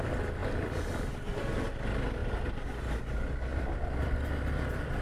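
Hero XPulse 200 4V motorcycle's single-cylinder engine running steadily under way, with a heavy low rumble and no clear revving.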